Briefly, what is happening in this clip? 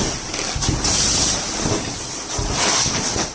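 Saree fabric rustling and swishing as hands gather and fold it, in several separate strokes.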